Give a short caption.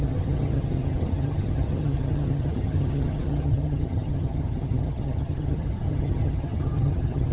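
Car driving, heard from inside: a steady low rumble of engine and road noise.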